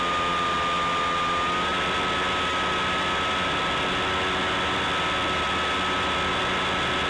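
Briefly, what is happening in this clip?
Model aircraft engine and propeller heard from a camera on board, running at steady high power.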